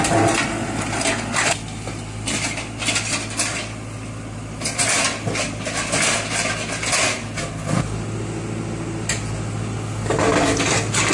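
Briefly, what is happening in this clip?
JCB 3DX backhoe loader's diesel engine running steadily while its excavator bucket digs into and scrapes a pile of broken concrete rubble.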